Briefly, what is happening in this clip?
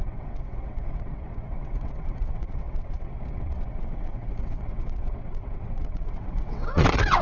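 Car engine hum and road noise inside a moving car, steady.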